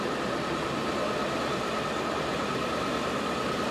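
Steady engine noise of an idling vehicle, with a faint constant high whine over it.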